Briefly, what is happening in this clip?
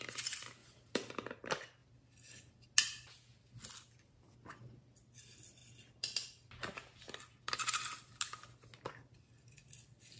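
Small plastic glitter containers being handled and tapped against a glass bowl of slime as glitter is shaken out: irregular light clicks and clinks.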